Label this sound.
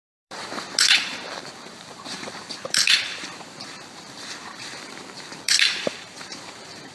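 clicker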